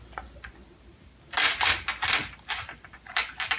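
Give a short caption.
Pebbles clicking, scraping and rattling on a coffee table and against a boxer dog's teeth as the dog mouths them up.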